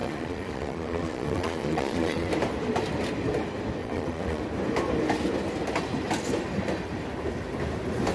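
Railcars of a passing train rolling by, a steady rumble with wheels clicking irregularly over the rail joints, a few clicks a second.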